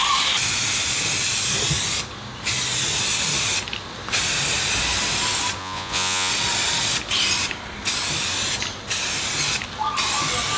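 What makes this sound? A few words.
spray paint can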